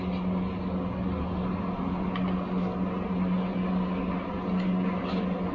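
A steady mechanical hum at one low pitch, like a motor or fan running, with a few light clicks as a plastic cassette tape case is opened and the cassette handled.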